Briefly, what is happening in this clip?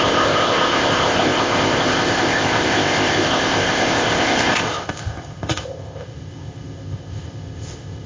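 Electric can opener running steadily as it turns and cuts around the lid of a steel soup can.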